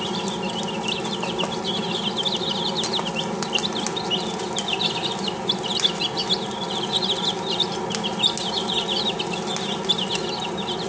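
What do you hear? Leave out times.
Six-day-old chicks peeping continuously, a dense run of short high chirps, over a steady low hum. A few sharp clicks stand out now and then.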